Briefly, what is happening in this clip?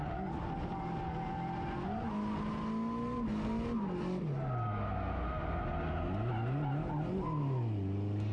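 Turbocharged drift car's engine revving up and down repeatedly through a drift run, heard from inside the cabin, with tyres squealing and skidding.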